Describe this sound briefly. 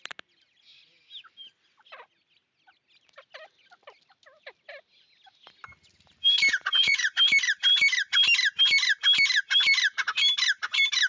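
Grey francolin calling.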